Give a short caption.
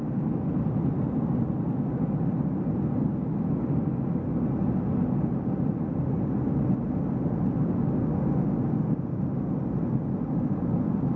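Jet airliner cabin noise in flight, heard beside the window: a steady, loud roar of engines and rushing air, weighted to the low end with a constant low hum, unchanging throughout.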